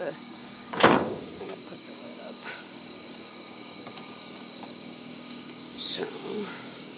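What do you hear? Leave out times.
Sharp knocks and bangs against a metal dumpster, with stretches of plastic trash bags rustling as a reacher-grabber pokes through them. A faint steady high whine runs underneath.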